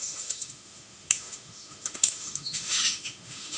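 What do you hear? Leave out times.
Dry peanut pods being cracked open by hand, the shells snapping and crackling in irregular clicks, with pods rustling against each other.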